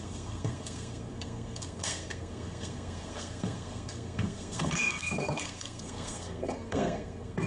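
A glass coffee pot and crockery handled on a table: scattered knocks and clinks, with a ringing clink about four and a half seconds in, over a steady low hum.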